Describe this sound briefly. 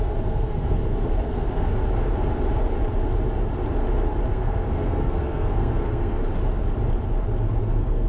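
Steady wind rumble on a GoPro's microphone while riding a bicycle along an asphalt road.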